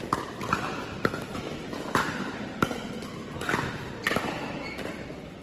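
Pickleball rally: hard paddles striking a plastic ball in sharp pops, irregularly about one to two a second, each with a short echo in a large indoor hall.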